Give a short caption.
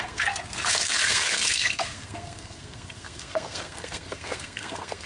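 Water splashing and dripping on wet concrete as a puppy is scrubbed with a wet cloth.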